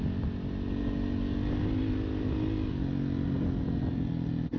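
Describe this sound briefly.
Dirt bike engine running while riding, its pitch shifting up and down with throttle and gear changes.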